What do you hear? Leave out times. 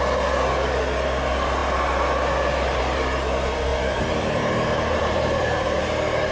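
Handheld hair dryer running steadily, a rush of blown air over a low motor hum, directed at wet acrylic paint on a canvas.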